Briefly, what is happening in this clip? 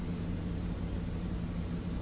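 Steady low electrical hum with a high hiss from workbench equipment.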